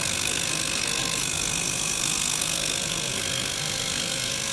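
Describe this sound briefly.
Small ultrasonic cleaner and a small gear pump circulating its water, running together as a steady electric buzz with a high hiss.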